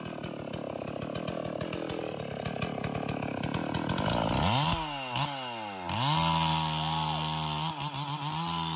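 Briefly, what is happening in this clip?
Stihl MS 440 two-stroke chainsaw running at full throttle through the trunk of a large tree, its engine note repeatedly dipping and recovering as the chain bites into the wood.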